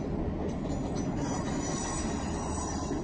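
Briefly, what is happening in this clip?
Streamliner passenger cars rolling past on a curve: a steady rumble of steel wheels on rail with high-pitched wheel squeal coming and going as the wheels grind through the curve.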